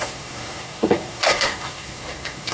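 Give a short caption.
Handling noise of a camcorder and tripod being set up.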